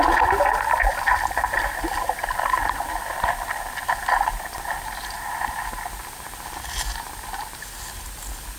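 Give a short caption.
Water swirling around a camera submerged in a creek, with scattered knocks and clicks.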